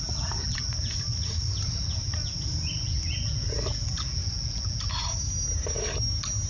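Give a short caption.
Insects keeping up one steady high-pitched drone, with scattered soft clicks and taps from handling food and utensils.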